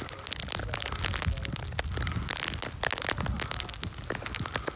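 Skiing down through deep snow: irregular sharp crunches and clicks of skis and poles in the snow, thickest about halfway through, over a steady low rumble of wind on the microphone.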